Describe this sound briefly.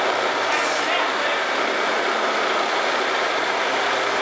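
Automatic wall-plastering (rendering) machine running: a steady mechanical noise as its carriage climbs the mast and trowels mortar onto the wall, with a few brief high hisses.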